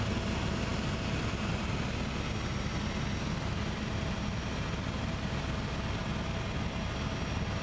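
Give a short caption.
Helicopter in flight heard from inside the cabin: a steady drone of engine and rotor.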